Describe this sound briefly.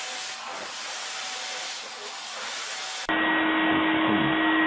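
Vacuum cleaner running.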